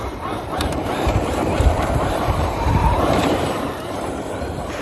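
ARRMA Mojave 4S RC truck's brushless motor whirring as the truck slides across dry grass and dirt, its tyres scrabbling and throwing up dust. The noise swells about a second in and eases off about four seconds in.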